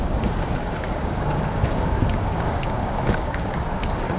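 Steady rumble and hiss of tyres rolling over a dirt road, with scattered small clicks and crunches.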